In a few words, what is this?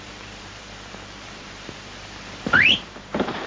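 door knock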